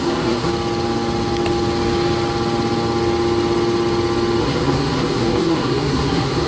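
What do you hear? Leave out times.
Electric motor and hydraulic pump of a scrap metal shear baler's power unit running steadily, a constant machine hum with several held tones.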